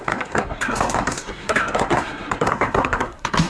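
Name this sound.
foam dart game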